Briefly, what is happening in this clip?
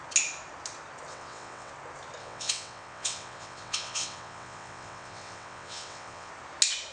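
Irregular single metallic clicks and clinks from a ratchet and long extension working a bolt deep inside an engine, over a steady low hum.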